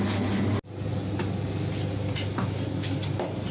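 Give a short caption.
Steady hum of a bakery's electric dough machines running.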